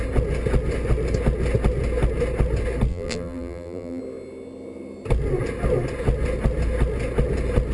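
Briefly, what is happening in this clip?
Piston engine and propeller of a Robin single-engine light aircraft running at low power on the ground, heard from inside the cockpit, with a regular pulsing beat.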